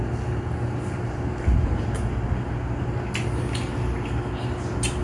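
A man chewing a mouthful of porgy nigiri close to the microphone, with a few soft clicks, over a steady low hum.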